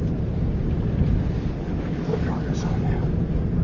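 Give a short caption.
Wind buffeting the microphone on an open boat, a steady low rumble.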